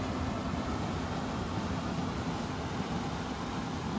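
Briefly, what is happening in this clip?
John Deere combine harvesting corn at close range: its engine and threshing machinery run steadily and loudly as the corn head takes in standing stalks.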